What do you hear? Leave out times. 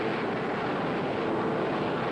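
Four-engine jet airliner's engines running as it taxis, a steady rushing noise.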